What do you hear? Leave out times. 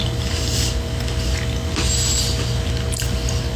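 A person chewing a chocolate close to the microphone, with a few small crunches and mouth clicks scattered through, over a low steady hum.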